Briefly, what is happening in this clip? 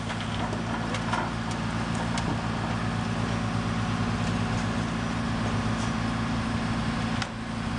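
Diesel engine of a long-reach demolition excavator running steadily, under the crunching and cracking of brick and charred timber as its attachment tears into the building. A few sharp knocks of falling debris stand out.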